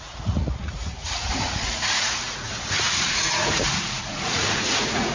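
Plastic trash bags rustling and crinkling as they are grabbed and shoved around, with a couple of dull thumps.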